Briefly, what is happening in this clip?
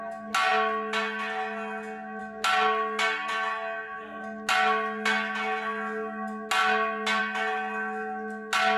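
Church bells of the Basílica de Zapopan rung by clappers pulled on ropes, in a Mexican repique de pino.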